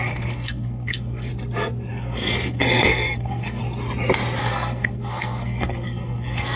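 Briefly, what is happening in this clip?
Close-up eating sounds of cup noodles: wooden chopsticks clicking and tapping against the paper cups.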